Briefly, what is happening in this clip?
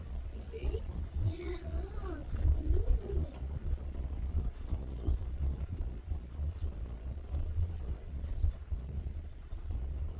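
Wind rumbling on the microphone.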